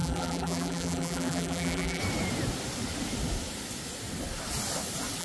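Ocean surf washing up the beach, a steady rushing wash that is louder in the first half and eases off.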